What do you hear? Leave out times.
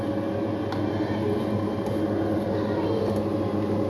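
Steady mechanical hum made of several held low tones, such as a kitchen appliance motor makes.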